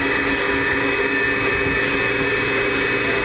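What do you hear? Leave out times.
Eurolux electric stand mixer running steadily, its beater whirring through cream in the steel bowl, with a few light knocks.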